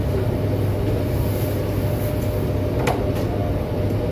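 Steady low hum and rumble of room background noise, with one faint click about three seconds in.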